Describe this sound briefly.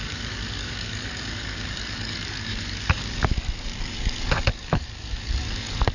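Avro Lancaster bomber's Rolls-Royce Merlin V12 piston engines running steadily at low power, a deep even drone.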